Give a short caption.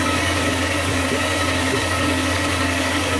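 Electric stand mixer running steadily, beating pancake batter in its steel bowl.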